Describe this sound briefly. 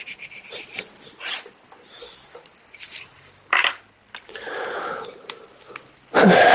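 Rhythmic rubbing and scattered small clicks of hands working at a repair bench.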